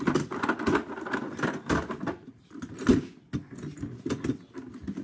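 Metal hand tools clinking and clattering in a steel Stanley toolbox as a hand rummages through them: a fast, uneven run of small metallic knocks.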